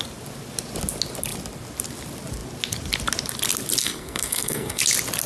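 Clear dish soap and salt slime being stretched and squeezed by hand, giving sticky clicks and crackles that are sparse at first and come thick and fast from about halfway through.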